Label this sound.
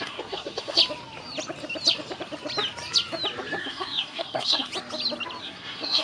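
chicken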